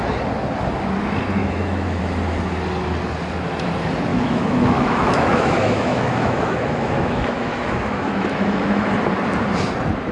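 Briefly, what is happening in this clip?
Road traffic on the bridge.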